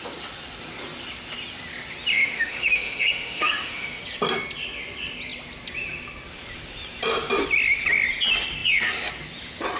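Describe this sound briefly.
Sliced vegetables sizzling in oil in a kadai, stirred and tossed with a metal spatula that clicks and scrapes against the pan. Bird chirps come in short bursts several times in the background.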